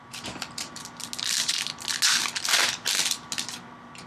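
Foil wrapper of a Prizm basketball card pack crinkling and tearing as gloved hands handle and rip it open, in a run of crackly rustles that is loudest in the middle.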